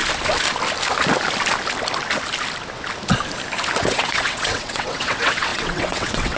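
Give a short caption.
A dog lapping and splashing in a shallow muddy puddle.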